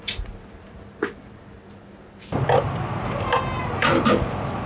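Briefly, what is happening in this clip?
A few faint ticks in a quiet room.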